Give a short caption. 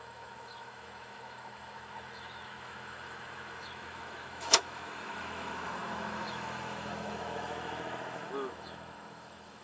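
Electric starter of a Massey Ferguson 8 garden tractor's 8 hp Tecumseh engine cranking without the engine catching: two short bursts.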